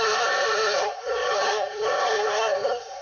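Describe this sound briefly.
Steam whistle on locomotive steam, sounding a chord of several notes at once.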